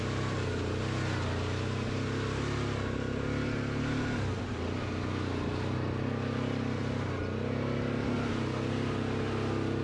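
ATV engine running at a steady pace as the quad rides along a rutted, muddy track, easing off briefly about halfway through.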